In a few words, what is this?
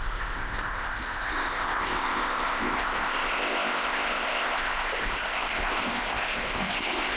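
waves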